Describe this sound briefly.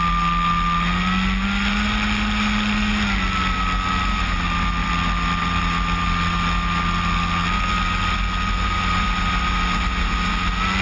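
Electric motor and propeller of a radio-controlled Cessna 185 floatplane model, close up from on board while taxiing on water.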